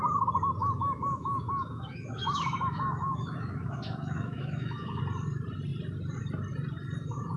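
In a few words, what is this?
bird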